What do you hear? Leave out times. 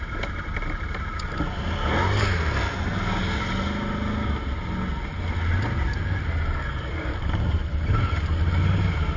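Can-Am ATV engine running at low revs, the revs rising and falling with the throttle as the quad crawls through mud and into water, with water splashing around it.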